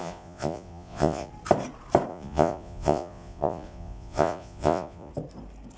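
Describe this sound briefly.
Broad cleaver-style knife slicing a red onion into thin strips on a wooden cutting board.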